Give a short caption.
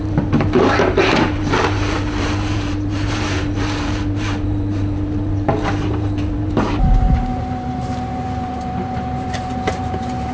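Irregular scraping strokes of a clothes iron pushed over a wooden board, grinding chalk pastel pieces against the wood, over a steady low electrical hum.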